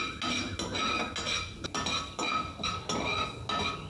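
A metal spoon stirring fenugreek seeds in a dry aluminium kadai, scraping and striking the pan about three times a second. Each stroke leaves a brief metallic ring. The seeds are being dry-roasted without oil.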